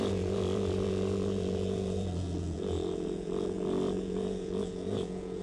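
A 300cc 4x4 ATV's engine running steadily as it is ridden at low speed, its note shifting about two and a half seconds in and rising briefly in a short rev near the end.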